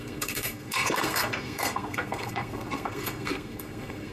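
Small hard objects clicking and clattering on a stone countertop as a roll of clear tape is picked up and handled. A few sharp clicks come in the first two seconds, then lighter scattered ticks.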